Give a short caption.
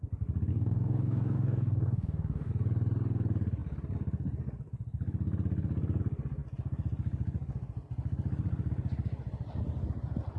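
Royal Enfield Bullet 500's single-cylinder engine running as the motorcycle rides over a rough, rocky track.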